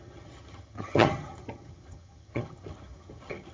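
Knocks and clunks from a tumble dryer's drive belt and the hands working it being pulled off the motor pulley against the machine's metal and plastic parts: one sharp knock at the start, another about a second in, then several lighter ones.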